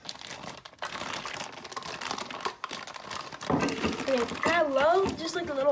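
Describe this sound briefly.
Thin clear plastic bag crinkling and tearing as a small plastic toy piece is unwrapped.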